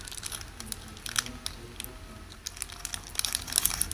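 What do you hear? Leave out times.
Clear plastic lollipop wrappers being handled, crinkling faintly in short, irregular crackles.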